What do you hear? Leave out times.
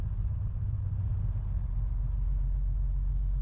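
Truck's diesel engine running, a steady low drone.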